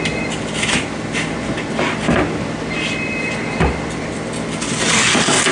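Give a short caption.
Chef's knife cutting into a peeled onion on a bamboo cutting board: faint scattered taps and crunches.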